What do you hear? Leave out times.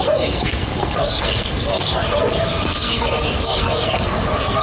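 Rural yard ambience: domestic fowl calling off and on, with many small birds chirping, high and quick.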